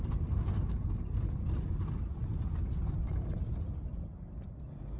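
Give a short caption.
Inside a moving vehicle's cabin: a steady low engine and road rumble.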